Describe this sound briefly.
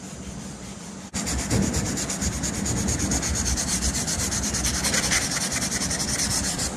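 Hand sanding of a camphor-wood piece, rubbed back and forth in fast, even strokes on sandpaper.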